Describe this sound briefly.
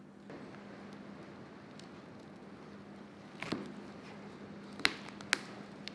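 Knife cutting through the tendons and muscle that hold a whitetail deer's lower jaw to the skull: quiet wet cutting with faint clicks.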